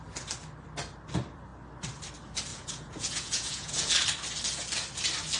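Foil trading-card pack being crinkled and torn open, with cards handled. Scattered crackles at first, growing denser and louder about two seconds in.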